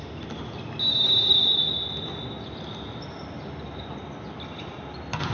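A referee's whistle blown once for about a second, then about four seconds later a volleyball struck with a short sharp smack, over steady background noise.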